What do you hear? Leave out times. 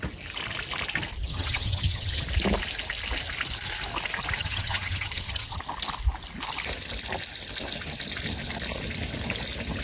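Thin stream of water from a pipe trickling and splashing onto a muddy bank and into a shallow pond, faint and steady, with a few soft low thumps.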